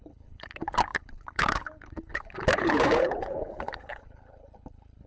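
Water sloshing and gurgling around a camera held underwater in a swimming pool, with sharp knocks and a louder rushing stretch about two and a half seconds in.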